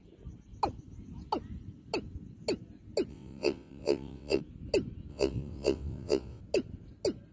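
Male watercock calling from a cage: a steady series of short, sharply downward-sliding notes, about two a second, over a low rumble.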